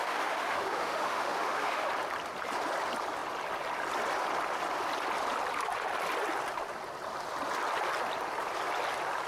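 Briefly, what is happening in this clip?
Flowing water.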